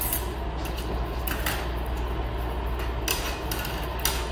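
Armature wire being wrapped and twisted by hand around a wire armature: faint, scattered metallic clicks and scrapes, about half a dozen over a few seconds, over a low steady hum.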